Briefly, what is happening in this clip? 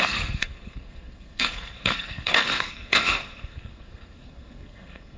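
Handgun fire at a timed practical-shooting stage.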